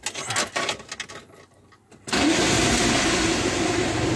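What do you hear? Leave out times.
A car door handle clicks and a few light knocks follow.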